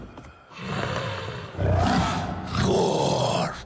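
Orc growls and roars in a fantasy-film fight scene: a brief lull, then two long, loud roaring growls from about two seconds in.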